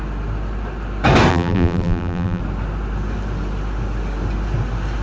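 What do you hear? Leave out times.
Crawler rotary drilling rig's diesel engine running steadily as the machine moves slowly on a steel trailer deck.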